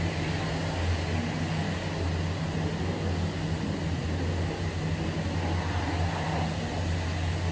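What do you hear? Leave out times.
Self-serve car-wash pressure washer running: a steady low pump hum under the even hiss of the high-pressure wand spraying water.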